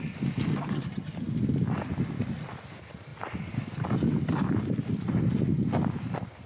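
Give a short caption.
Footsteps crunching on dry pine-needle forest floor.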